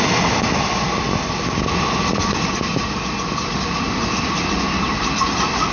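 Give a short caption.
Tail of a freight train, its brake van passing and drawing away.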